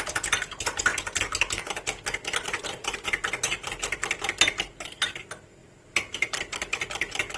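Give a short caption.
Fork whisking raw eggs in a ceramic bowl.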